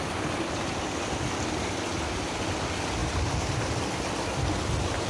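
Shallow rocky brook running over boulders and small cascades, a steady rushing and splashing of water.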